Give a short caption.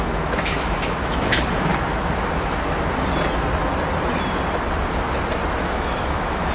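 A yellow-shafted northern flicker pecking at a wire suet cage, heard as scattered sharp taps.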